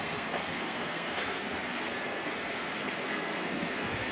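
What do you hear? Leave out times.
Steady rushing noise.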